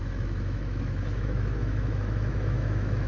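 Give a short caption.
Heavy diesel engine of a working bulldozer, running steadily.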